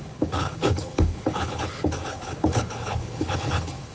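Drawing on paper: faint scratching strokes, with short ticks about two or three times a second as the tip meets the page.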